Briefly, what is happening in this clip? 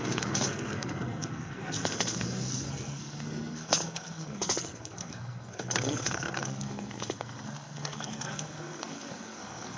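Ride noise from an MTRides SKRT electric scooter rolling along sidewalk and pavement.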